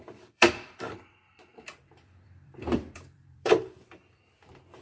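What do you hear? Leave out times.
About five sharp knocks and clunks from a boat's wooden helm console and rack-and-pinion steering helm being handled while the wheel is turned to draw a new steering cable into the helm gearbox.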